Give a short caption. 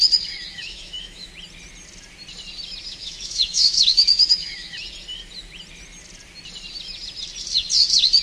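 Bird chirping in short high bursts.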